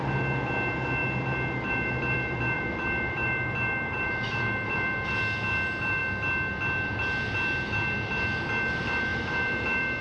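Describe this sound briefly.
EXO commuter train running through the station.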